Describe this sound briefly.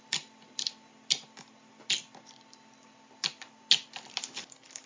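Slime being squeezed and kneaded by hand, with scattered sticky clicks and pops of trapped air.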